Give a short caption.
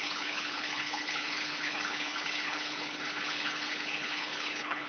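Aquarium water circulation: a steady trickling, splashing hiss of moving water over a steady low hum from the pump.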